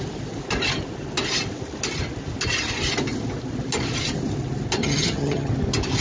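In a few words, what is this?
grill spatula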